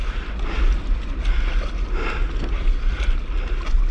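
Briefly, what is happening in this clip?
Water splashing and lapping against a paddleboard in quick, uneven bursts over choppy sea, with wind buffeting the microphone in a low rumble.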